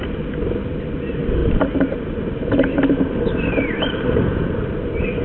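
Azure-winged (Iberian) magpies at a feeder: a few short knocks and wing flutters of birds landing and taking off about one and a half and two and a half seconds in, and thin calls that rise and fall about three and a half seconds in and again near the end, over a steady low rumble.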